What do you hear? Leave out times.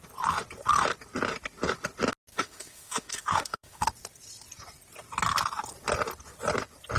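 Close-miked eating sounds: a woman biting into and chewing chocolate-coated bars, with crackling bites through the chocolate coating and wet mouth chewing. The sounds come in bursts with brief pauses.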